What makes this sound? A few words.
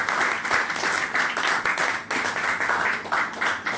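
applause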